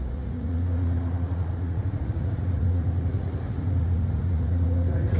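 Alexander Dennis Enviro400 double-decker bus's diesel engine running as the bus drives, heard from inside the passenger saloon: a deep hum with a whining tone that rises and dips, getting louder about half a second in.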